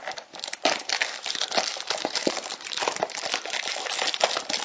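Clear plastic shrink wrap being peeled and crumpled off a cardboard Funko Mystery Minis blind box: a continuous crinkling full of sharp little crackles.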